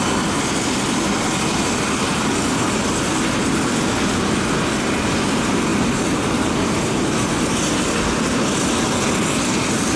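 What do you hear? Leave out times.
Jet airliner engines running with a loud, steady noise.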